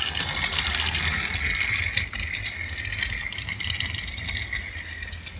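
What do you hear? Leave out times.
Motorized Thomas & Friends TrackMaster toy train running along plastic track: a small electric motor whirring and the wheels rattling on the track sections.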